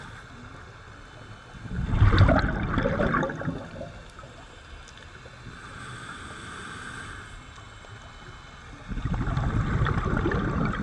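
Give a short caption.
Scuba regulator breathing underwater.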